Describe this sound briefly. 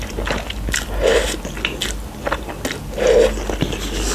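Close-up eating sounds: instant noodles being slurped from a fork and chewed, with many short mouth clicks.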